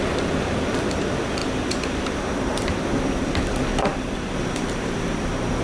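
Small screwdriver tightening the pivot screw of a folding knife: a few faint, scattered clicks of the tool and the knife's metal parts, with one louder click about three and a half seconds in, over a steady low hiss.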